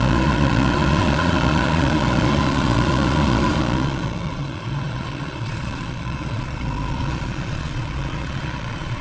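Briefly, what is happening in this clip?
JCB backhoe loader's diesel engine running steadily as the backhoe works.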